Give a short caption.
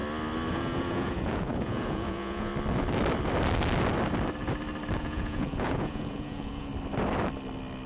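Small motorcycle engine running under way.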